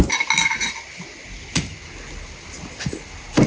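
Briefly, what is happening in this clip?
Hands handling soft bread dough on a cloth-covered table.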